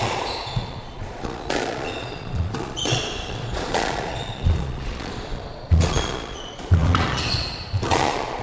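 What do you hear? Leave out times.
Squash rally on an enclosed court.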